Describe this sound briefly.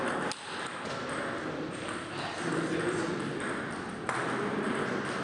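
Table tennis ball clicking off paddles and the table in quick rallies, with more ball clicks from other tables in the hall and voices in the background.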